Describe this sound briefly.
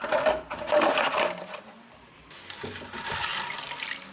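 Old metal blowtorch parts set down with a loud clunk in a plastic tub and clattered into place.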